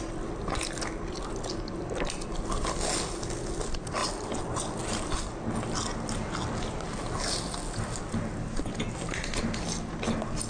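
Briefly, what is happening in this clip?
Crisp crunching bites and chewing of a sesame-crusted fried pastry, close-miked on a lapel microphone, with many sharp crunches throughout.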